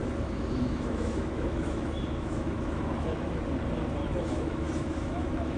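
Steady background hubbub of indistinct voices over a low rumble, starting after a brief dropout at the very beginning.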